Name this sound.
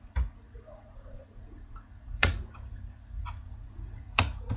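computer mouse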